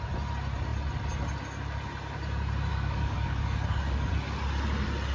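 Sonalika tractor's diesel engine running steadily under load while pulling a cultivator through the field in low-range fourth gear, with a slight dip in loudness about one and a half seconds in.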